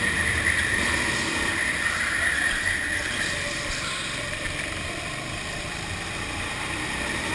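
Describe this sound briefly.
Go-kart engine running hard, heard close up from on board the kart.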